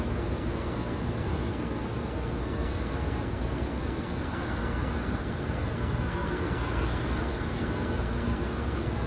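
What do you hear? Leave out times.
Amtrak Superliner train standing at the platform, giving a steady low rumble.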